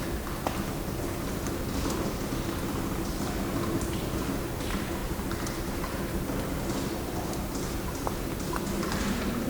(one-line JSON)
{"title": "berlin, friedelstraße: hinterhof - the city, the country & me: backyard", "date": "2013-01-28 01:47:00", "description": "melt water dripping from the roof\nthe city, the country & me: january 28, 2013", "latitude": "52.49", "longitude": "13.43", "altitude": "46", "timezone": "Europe/Berlin"}